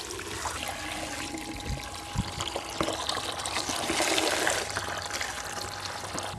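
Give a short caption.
Water from a garden hose pouring into a plastic bucket, splashing and bubbling steadily as the bucket fills.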